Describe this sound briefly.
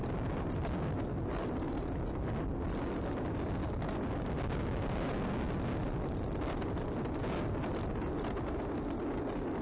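Loud, steady wind buffeting on the microphone with a low rumble while riding a Daymak Kingston 72V electric scooter. A faint high whine comes and goes a few times.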